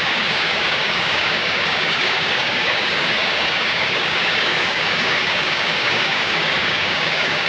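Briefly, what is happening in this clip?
Heavy rain falling steadily and splashing onto wet, puddled ground.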